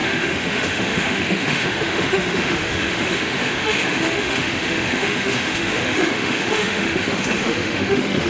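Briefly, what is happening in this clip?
Loaded coal hopper cars of a freight train rolling past at speed: loud, steady noise of steel wheels running on the rails, with no break.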